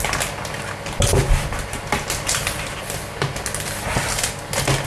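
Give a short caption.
Unpacking a keyboard: plastic wrap crinkling and rustling, with cardboard packaging being handled. Scattered sharp knocks of the keyboard and box against the table.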